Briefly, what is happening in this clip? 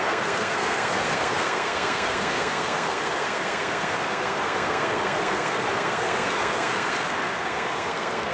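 Small sea waves washing in and out over wet sand at the shoreline, heard close up as a steady rush and fizz of shallow surf.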